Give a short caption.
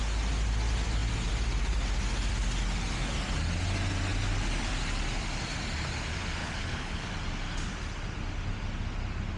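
City street traffic on a wet road.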